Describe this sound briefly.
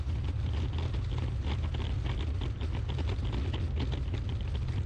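Wind buffeting the microphone as a steady low rumble, with a dense crackly patter of small clicks running through it.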